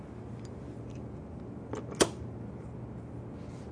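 A bar clamp being set and tightened onto an MDF router guide jig: light handling noise and one sharp click a little after two seconds in, over a steady low hum.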